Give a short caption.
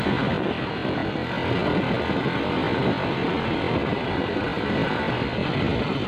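Motorcycle running along a road, a steady mix of engine and rushing road noise.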